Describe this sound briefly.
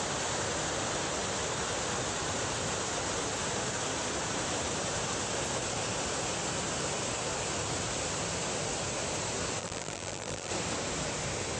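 The Tully River in flood, rushing over rocky rapids: a steady, even rush of white water.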